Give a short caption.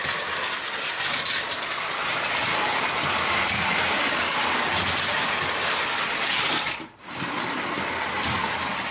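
LEGO 12-volt train motors whirring and plastic wheels rattling along the track, a steady mechanical running noise that cuts out briefly a few times.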